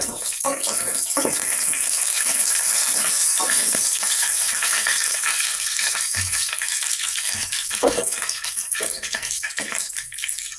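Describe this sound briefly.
Cumin seeds, bay leaf, black peppercorns and cloves sizzling in hot melted butter in a pan.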